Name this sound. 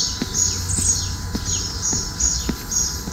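bird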